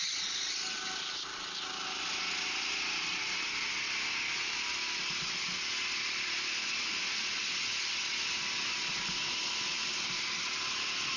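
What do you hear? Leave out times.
Rental go-kart engine running at speed, its pitch climbing slowly.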